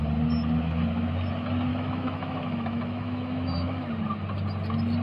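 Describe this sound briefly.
Heavy diesel earthmoving machinery running under load: a steady low engine drone with a higher engine note that dips and recovers again and again.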